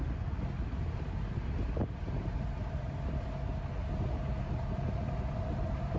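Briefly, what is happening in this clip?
Steady road, tyre and engine noise inside a car cruising at highway speed, with a low drone for most of it.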